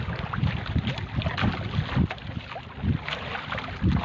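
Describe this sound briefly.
Water splashing and slapping against a small boat's side while a wet trammel net is pulled aboard by hand, with irregular low thumps and wind buffeting the microphone.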